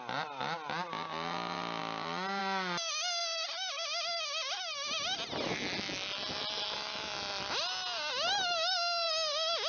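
Two-stroke chainsaw revving unevenly at low speed, then jumping to full throttle about three seconds in. Midway the pitch gives way to a rougher, noisier sound as it cuts into a board, and it runs at full throttle again near the end.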